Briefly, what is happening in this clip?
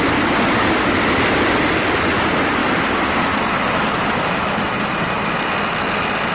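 Wind and propeller noise picked up by a keychain camera riding on a model Extra 300 aerobatic plane in flight. It is a loud, steady rushing.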